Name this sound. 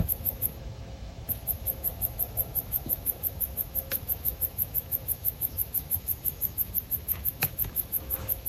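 cricket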